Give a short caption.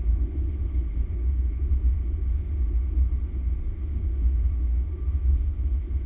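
Steady low rumble of a car driving at an even speed: engine and road noise heard from inside the cabin, with no gear changes or revving.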